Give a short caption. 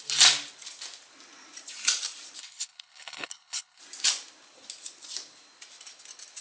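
The dry, papery outer skin of a brown onion being cut and peeled off with a kitchen knife: irregular crackling, tearing rustles that come in short strokes one after another.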